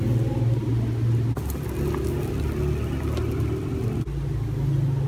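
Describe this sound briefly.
Shampoo fluffy slime being kneaded and squeezed by hand.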